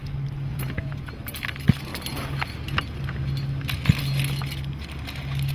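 Metal climbing hardware on a harness, carabiners and quickdraws, clinking and jangling in scattered light clicks as the climber moves on rock. A low hum comes and goes underneath.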